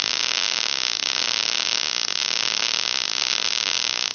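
MIG welding arc on thin-wall steel tubing: it strikes abruptly with a brief thump and then runs as a steady crackling hiss.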